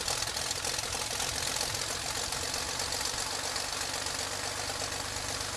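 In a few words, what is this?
aircraft engine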